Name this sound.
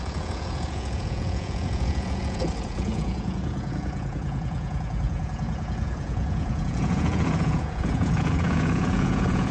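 mud motor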